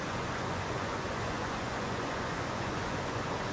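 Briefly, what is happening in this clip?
Mountain stream water rushing steadily over rocks: a constant, even hiss of flowing water.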